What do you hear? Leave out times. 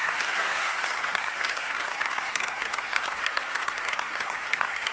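Large audience applauding.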